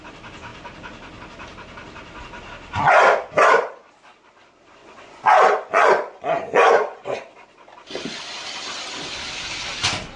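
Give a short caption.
A dog barking again and again, in single barks and quick runs of two to four.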